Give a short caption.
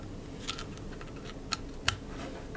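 Mostly near silence.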